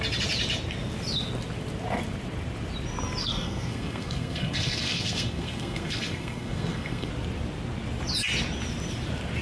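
Small birds chirping now and then: short high calls that fall in pitch, the loudest about eight and a half seconds in, with a couple of brief fast rattling trills.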